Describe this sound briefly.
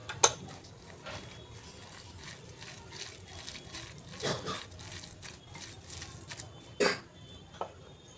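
Fingers squeezing and mixing grated coconut and mustard oil in a cut-glass bowl: soft squelching and rubbing, with a few sharp clicks.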